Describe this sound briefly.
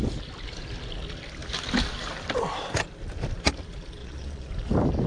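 Wind buffeting the microphone and water sloshing around a small fishing boat.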